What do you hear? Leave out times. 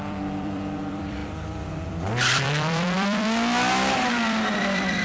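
Honda Civic four-cylinder engines launching hard down a drag strip, with tire squeal at each launch.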